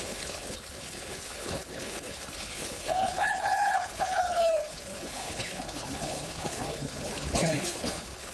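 Batter-coated banana pieces deep-frying in a wok of hot oil, a steady sizzle. About two and a half seconds in, a rooster crows once, a call in two parts that falls at the end.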